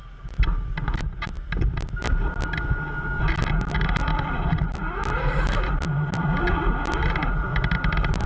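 Small RC crawler driving, its electric motor giving a steady whine from about one and a half seconds in, over a low rumble and many sharp clicks and knocks.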